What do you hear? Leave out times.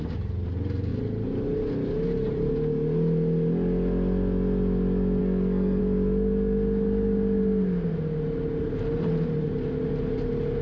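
Polaris RZR XP 1000 side-by-side's twin-cylinder engine running at low revs while crawling over rock, with frequent knocks and clatter.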